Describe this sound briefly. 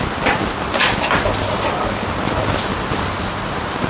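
Bare hands pressing and smoothing a soft ground-meat and stuffing mixture in a foil loaf pan: faint, soft squishing and rustling.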